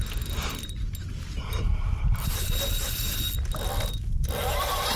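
Spinning reel's drag clicking rapidly as a big hooked fish strips line off the spool against a lightly set drag.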